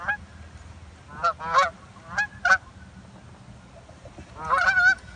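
Geese flying by, honking: single honks, mostly in pairs, then a longer run of calls about four and a half seconds in.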